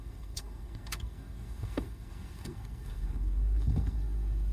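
A car driving over a sandy dirt track, heard from inside the cabin: a steady low rumble of engine and tyres, with a few sharp clicks and rattles. The rumble grows louder about three seconds in.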